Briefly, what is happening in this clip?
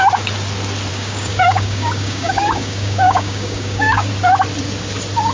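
Flock of domestic turkeys calling.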